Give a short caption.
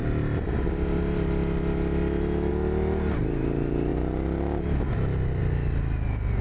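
Indian FTR 1200 Rally's V-twin engine running through a Jekill & Hyde valved exhaust while being ridden, its pitch rising and falling again and again as the bike accelerates and eases off.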